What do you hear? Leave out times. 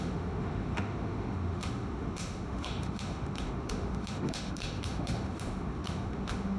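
Sharp plastic clicks and snaps as HIMI jelly gouache cups are handled and their hinged clear lids pried open, coming in a quick run mid-way.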